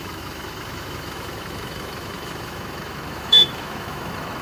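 Toyota Innova Crysta's engine running low and steady as the car moves slowly off the roadside, with one short horn beep about three and a half seconds in.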